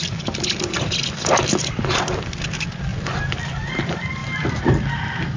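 Chickens calling, with a drawn-out, rooster-like call about three and a half to five seconds in. Under it, a wooden spatula scrapes and knocks in a wok of simmering crabs and prawns.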